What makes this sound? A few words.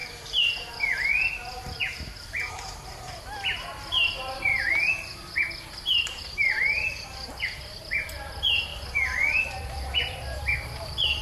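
animal calls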